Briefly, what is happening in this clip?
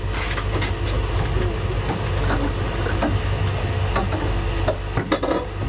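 Boat's engine running with a steady low drone.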